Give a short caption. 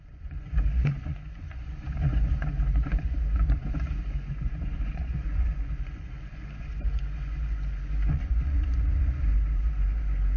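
Off-road buggy's turbocharged VW AP engine running under way over rough ground, its rumble rising and falling with the throttle, heard close up from the buggy itself with wind on the microphone.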